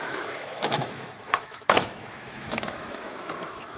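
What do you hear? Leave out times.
Skateboard wheels rolling on concrete, broken by several sharp clacks and knocks of the board.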